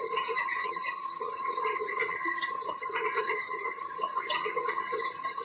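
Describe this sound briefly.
Gear-cutting machine running with cutting fluid pouring and splashing steadily over the work, under a constant hiss and a steady whine.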